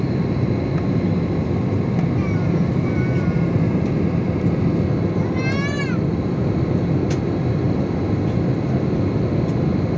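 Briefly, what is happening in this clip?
Steady jet airliner cabin noise from a seat beside the wing: the turbofan engine and rushing airflow.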